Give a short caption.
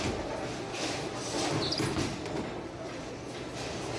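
Bowling alley rumble as a bowling ball is released and rolls down a wooden lane.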